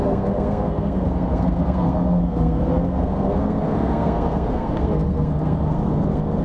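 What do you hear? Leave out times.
Mazda MX-5's four-cylinder engine heard from inside the car, revving up and dropping back over and over as it is driven hard through the gears and corners on an ice track.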